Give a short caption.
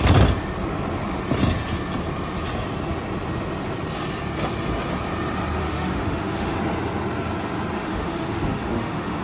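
Peterbilt 520 garbage truck running at the curb while its McNeilus Autoreach automated arm grabs and lifts a cart.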